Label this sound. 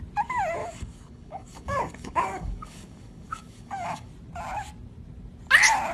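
dog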